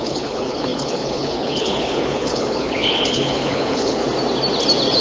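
Outdoor nature ambience: a steady background hiss with small birds chirping, the chirps coming more often in the second half.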